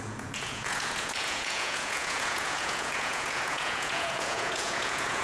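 An audience applauding: a dense patter of hand claps that starts just under a second in and keeps up steadily.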